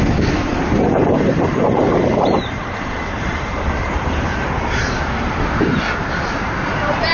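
Downtown street ambience: a steady low hum of traffic with people's voices in the background, and a louder stretch lasting under two seconds about half a second in.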